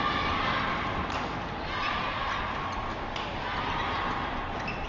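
Badminton rally: rackets striking the shuttlecock, two sharp cracks about a second in and again past the middle, with fainter hits between, over a steady hiss of arena background noise.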